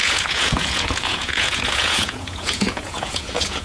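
Paper wrapper of an In-N-Out burger crinkling as it is handled in the hands. It is densest for about the first two seconds, then thins to a few faint crackles.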